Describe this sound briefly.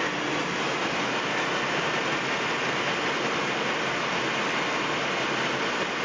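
Large diesel engine running steadily on a dynamometer: a loud, even, unbroken engine noise with a faint whine that glides up and down in pitch now and then.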